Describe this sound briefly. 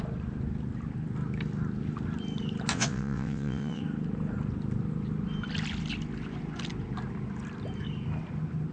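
Steady low drone of a boat motor across the lake water.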